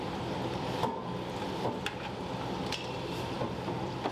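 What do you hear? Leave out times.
Steady hum and hiss of a commercial kitchen during deep-frying of karaage.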